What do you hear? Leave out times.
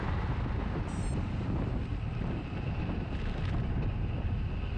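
Wind rumbling on a bike-mounted camera's microphone while riding.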